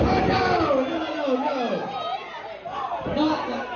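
A wrestler slammed onto the ring mat with a heavy thud at the very start, followed by spectators shouting and chattering in reaction, with another dull thump near the end.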